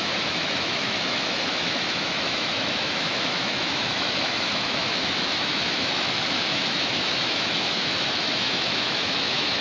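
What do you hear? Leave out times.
Steady rush of white water from a rocky stream's cascade pouring over smooth rock slabs.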